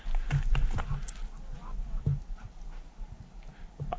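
Irregular scuffs and clicks of footsteps on loose talus rock, with a low wind rumble on the microphone.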